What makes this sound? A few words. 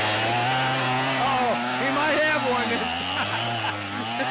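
moped engine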